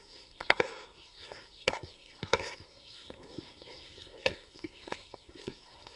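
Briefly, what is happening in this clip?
Kitchen knife cutting an onion on a bamboo cutting board: sharp knocks of the blade striking the board, a few early on.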